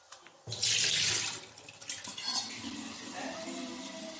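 Water rushing and splashing in a stainless steel kitchen sink as raw potatoes are washed in a steel bowl: a loud rush of water starts suddenly under a second in and lasts about a second, then quieter splashing.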